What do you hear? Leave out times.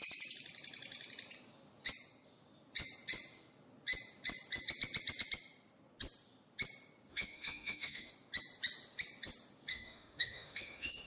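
Lovebirds chattering in rapid runs of shrill chirps, broken by short pauses.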